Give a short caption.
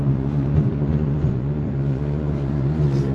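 Car running along the road, heard from inside the cabin: a steady low drone of engine and road noise, with a few faint ticks.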